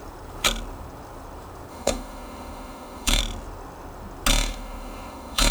Sound effects > Objects / House appliances
Credit card twangs.